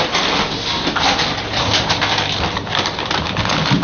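Close-miked eating: wet chewing and mouth clicks on a bite of a loaded sub sandwich, with a low hummed "mm". Near the end a chip bag crinkles.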